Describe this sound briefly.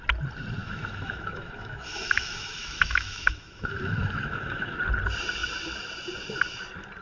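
Scuba regulator breathing underwater.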